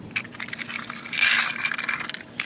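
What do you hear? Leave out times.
Eggshells crunching and crackling as bare hands crush and mash raw eggs in spilled yolk.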